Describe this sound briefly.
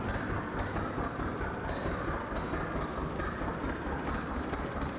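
1933 John Deere GPO tractor's two-cylinder engine running steadily with an even stream of exhaust beats. The beats stand out more clearly in the later part as it settles toward idle.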